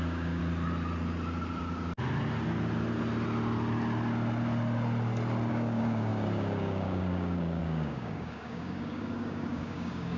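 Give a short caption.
Engines of two modified Toyota sedans, one after the other. The first runs at steady revs.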